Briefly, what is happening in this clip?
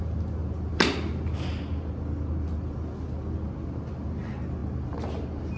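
A golf iron striking a range ball off a hitting mat.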